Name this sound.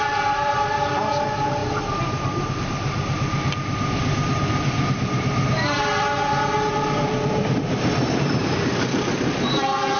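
passing train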